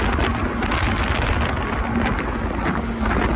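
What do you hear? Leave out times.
McLaren twin-turbo V8 cruising with the roof open.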